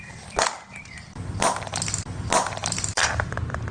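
A hollow plastic surprise egg being cracked open by hand: four sharp plastic snaps and clacks, about a second apart.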